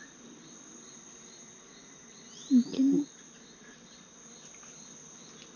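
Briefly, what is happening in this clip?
Steady high-pitched drone of forest insects.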